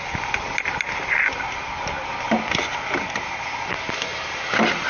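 A few sharp clicks and soft knocks from hands and a hand-held camera brushing against hoses and wiring in a car's engine bay, with the engine off.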